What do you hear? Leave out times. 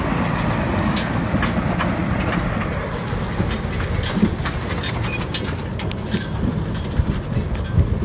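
A large railroad service truck's engine running as it drives through a shallow stream crossing, with water rushing and splashing around its tyres.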